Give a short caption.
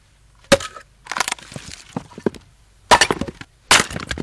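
Axe chopping into a log, with the wood cracking and splitting apart.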